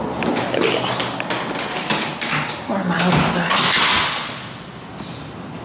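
Camera rubbing and knocking against clothing, then about three and a half seconds in a loud whoosh and thud that dies away over a second, the restroom door swinging shut.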